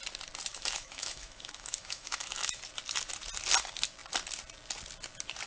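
Thin foil wrapper crinkling and tearing as hands peel it open from around a trading card: a quiet run of crackles, with a louder crackle about three and a half seconds in.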